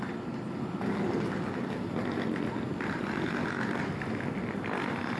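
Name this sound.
train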